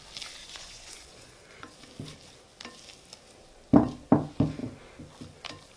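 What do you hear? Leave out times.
Kitchen handling noises.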